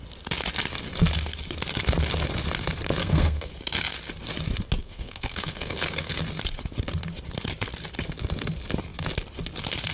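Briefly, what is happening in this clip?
Blocks of plain white gym chalk (magnesium carbonate) being snapped apart and crumbled between the hands: dense, irregular crunching and crackling with many sharp snaps and powdery crumbling.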